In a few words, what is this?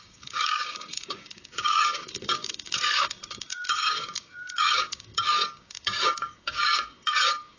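spatula scraping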